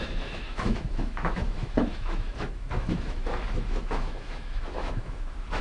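Footsteps crunching over loose rock rubble on a mine floor: a string of short, irregular crunches and clicks.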